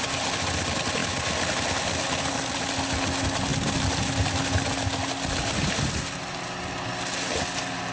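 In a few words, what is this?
concrete vibrator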